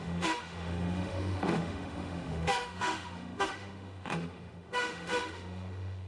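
Western Star truck horn tooted in about ten short blasts at uneven intervals over a steady low engine hum.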